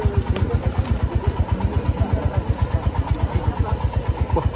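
A small engine idling steadily, a low even chugging of about eight beats a second.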